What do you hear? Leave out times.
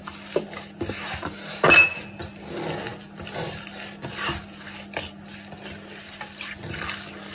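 Hands kneading soft, oily poğaça dough in a stainless steel mixing bowl: squishing and rubbing, with irregular knocks against the bowl.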